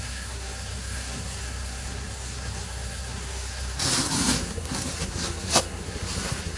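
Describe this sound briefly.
Avant compact loader's engine running steadily at idle, its note stepping up and down in speed several times as the mixer attachment works. A few short scrapes and rattles of a shovel and dry mix going into the concrete mixer drum.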